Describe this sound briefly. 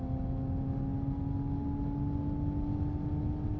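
BMW Z4 3.0i's M54 straight-six heard from inside the cabin under hard acceleration on track, its pitch climbing through the revs.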